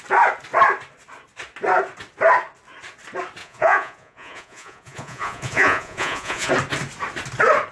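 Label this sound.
dog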